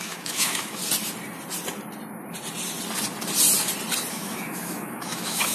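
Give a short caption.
Sheets of paper rustling and sliding against each other as they are handled and shifted, in irregular soft bursts.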